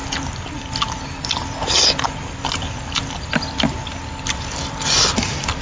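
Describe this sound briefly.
A person chewing a mouthful of rice and cooked vegetables eaten by hand, with many small wet mouth clicks and smacks. Four louder short hissing sounds are spread through it.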